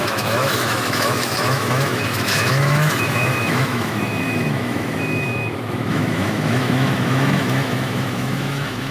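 Ski-Doo snowmobile engine idling, a steady running sound whose pitch wavers, with short faint high tones repeating at uneven intervals.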